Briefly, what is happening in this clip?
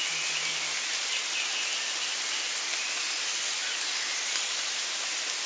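Steady rain falling, an even hiss of drops on a surface.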